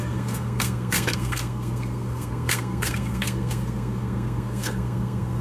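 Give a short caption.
A deck of tarot cards being shuffled and handled by hand.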